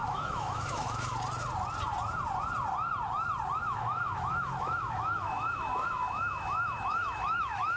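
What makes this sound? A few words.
siren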